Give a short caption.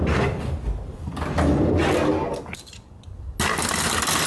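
Kitchen work sounds.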